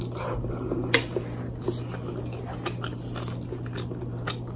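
A person chewing a mouthful of Filipino-style spaghetti: faint, close, wet mouth sounds with small clicks, scattered irregularly.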